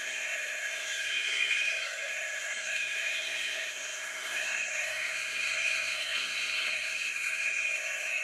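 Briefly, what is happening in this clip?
Electric rotary buffer running with a compound-loaded pad pressed on a wooden rifle stock, cutting out sanding scratches. Its motor whine is steady, with a pitch that wavers up and down as the pad is worked along the wood.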